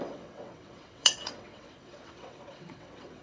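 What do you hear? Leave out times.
Apricot stones clinking in a steel bowl as a child handles them.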